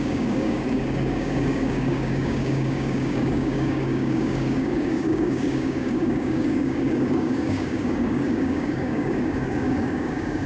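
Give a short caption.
Sendai Subway Tozai Line 2000 series linear-motor train running at speed through the tunnel between stations, heard from inside the car.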